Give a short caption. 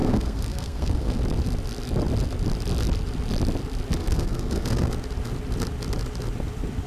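Heavy wind noise on the microphone while riding a bicycle, over a low steady road rumble.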